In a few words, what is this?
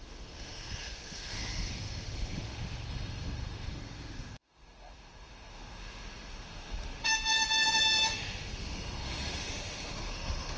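car horn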